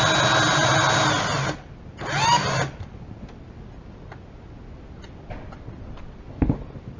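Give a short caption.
Cordless drill boring a small hole through a wooden dowel.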